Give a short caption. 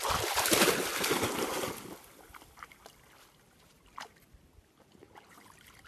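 Lake water splashing and sloshing around a chow chow as it swims and wades with a stick in its mouth.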